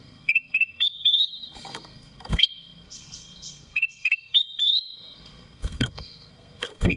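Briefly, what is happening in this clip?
Black-crested bulbul singing.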